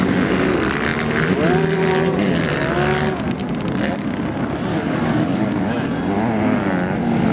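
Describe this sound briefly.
Motocross bikes, among them a Honda CRF150 four-stroke single, running around a dirt track, their engines revving up and dropping back again and again, with several bikes heard at once.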